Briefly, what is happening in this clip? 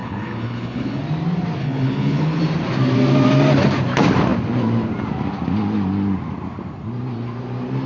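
Rally car engine revving hard, its pitch rising and falling through the gears as it drives past.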